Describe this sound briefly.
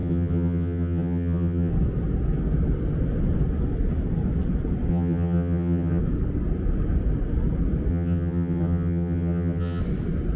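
Seoul subway train running, heard from inside the carriage: a steady low rumble that slowly grows louder.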